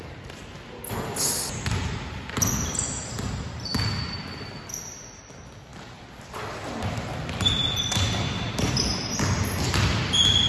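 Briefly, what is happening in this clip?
A basketball bouncing on a hardwood gym floor in a large indoor hall.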